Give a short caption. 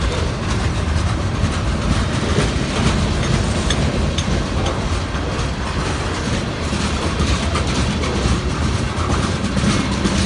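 Mixed freight train's cars (boxcars, a flatcar and tank cars) rolling slowly past on wet rails, steel wheels clicking and rumbling on the track, with the train's brakes applied.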